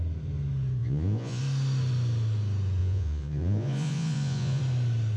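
Mitsubishi Lancer Evolution X's turbocharged 4B11T four-cylinder, running catless and pretty loud, revved twice from idle. Each blip is followed by a loud hiss of air as the throttle closes, the blow-off valve venting, while the revs sink back slowly.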